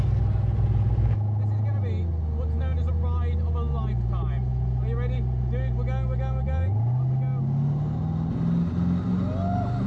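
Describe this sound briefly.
Koenigsegg Regera's twin-turbo V8 running low and steady.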